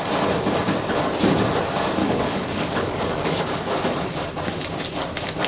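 Light, scattered tapping and scraping of a small plastic cup against a wooden spatula over a stainless steel bowl as sesame seeds are knocked out onto ground pork, with a few sharper clicks near the end.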